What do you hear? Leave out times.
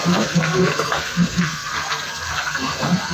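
Onions, garlic and green chillies sizzling in hot oil in a kadhai: a steady hiss with small crackles.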